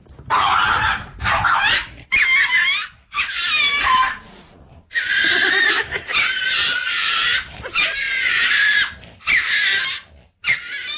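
Small dog yelping and squealing: about nine high cries in a row, each about a second long and wavering in pitch.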